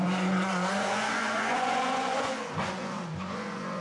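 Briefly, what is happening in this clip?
Rally car engine at full throttle, its pitch climbing and dropping again and again through gear changes as it runs the stage.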